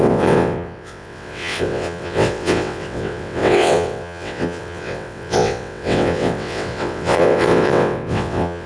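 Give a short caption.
Pliers gripping and twisting copper wire stitches that draw thin plywood kayak panels together, giving an irregular run of sharp clicks, scrapes and knocks, several of them loud.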